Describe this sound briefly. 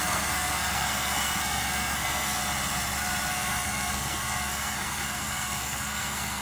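Kubota M6040 tractor's diesel engine running under load while pulling a disc plough through dry soil.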